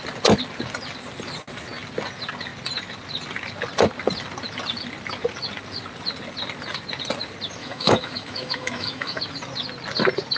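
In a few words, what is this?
knock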